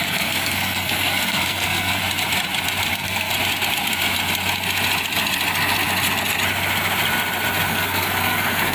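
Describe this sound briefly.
Kubota DC-70 Plus rice combine harvester running steadily, its diesel engine giving a low, even hum.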